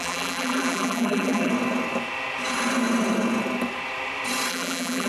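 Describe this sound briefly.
A steel turning tool cutting and scraping the face of a figured maple bowl blank spinning on a wood lathe, over the lathe's steady low hum. The sound changes abruptly several times between short takes.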